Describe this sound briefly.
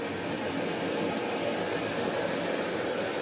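Toilet-roll wrapping machine running.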